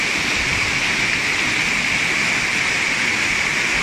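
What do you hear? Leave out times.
Fast water rushing over rocks in the stream flowing out of a karst spring: a steady rushing hiss.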